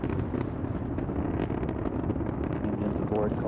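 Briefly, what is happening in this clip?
Space Shuttle launch noise: the solid rocket boosters and main engines giving a loud, steady rumble shot through with dense crackle as the stack climbs.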